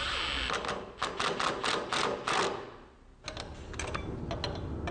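Hand ratchet clicking in quick runs, about four clicks a second, as the bolt through a heim joint sway-bar link is tightened. There is a short pause about three seconds in, then lighter, sparser clicks.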